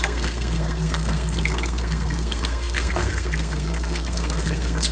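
Chicken afritada simmering in its tomato sauce in a frying pan, bubbling with many small pops and crackles, over a steady low hum.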